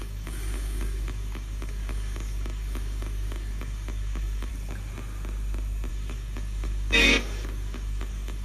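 ITC Research Device spirit box scanning the AM band in reverse: a steady hiss of static with rapid faint ticks as it steps through the stations, over a low hum. About seven seconds in there is one brief, louder burst of radio sound.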